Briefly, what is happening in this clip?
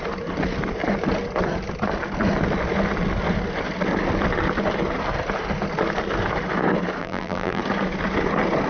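Mountain bike ridden over dry dirt singletrack: a steady rush of tyre and wind noise, broken by frequent knocks and rattles as the bike runs over bumps and rocks.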